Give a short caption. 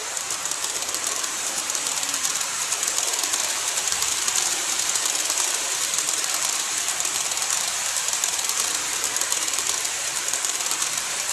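Model train, an EF81 electric locomotive hauling blue 14-series sleeper coaches, rolling past on its track.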